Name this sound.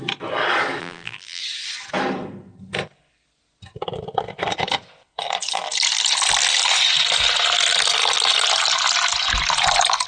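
water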